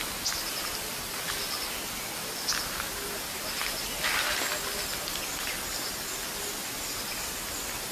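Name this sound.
outdoor ambience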